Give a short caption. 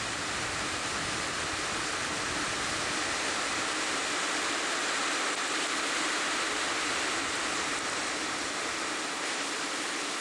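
Heavy tropical downpour pouring steadily as a dense rushing hiss.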